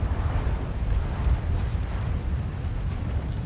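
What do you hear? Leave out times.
Volcanic eruption.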